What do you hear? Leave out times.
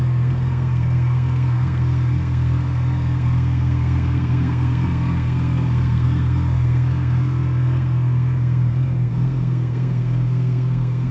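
2009 Yamaha FZ1's inline-four engine idling steadily through a full Micron exhaust with Micron headers.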